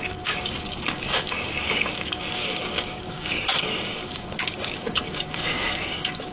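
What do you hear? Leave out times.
Close-up eating sounds: a man biting into corn on the cob and chewing, with wet mouth smacks and scattered sharp clicks.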